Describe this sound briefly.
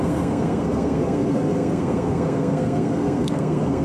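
Steady cabin drone of an Airbus A319 in flight, jet engine and airflow noise heard from a window seat.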